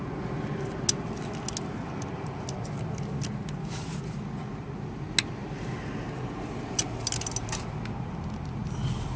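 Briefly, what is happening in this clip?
A steady low rumble with a few scattered metallic clicks.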